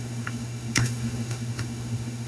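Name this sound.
stylus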